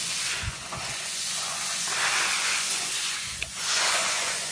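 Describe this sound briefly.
Dried black gram seeds rustling and sliding as a hand sweeps through a pile spread on a woven plastic sack, a dry hiss that swells and fades several times.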